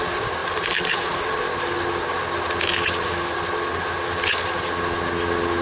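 A few short, soft clicks and rustles from hands handling a bow drill's wooden spindle and cord: three quick clicks about half a second in, a small cluster around the middle, and single clicks later, over a faint steady hum.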